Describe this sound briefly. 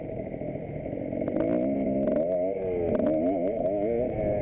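Enduro motorcycle engine heard from on the bike.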